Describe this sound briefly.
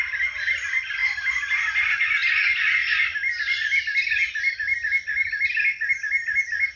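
Birds chirping and twittering without pause.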